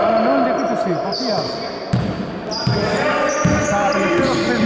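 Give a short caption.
A basketball being dribbled on a hardwood gym floor during live play, with men's voices calling out throughout.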